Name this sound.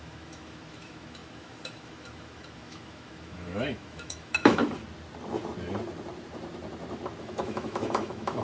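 utensil on bowl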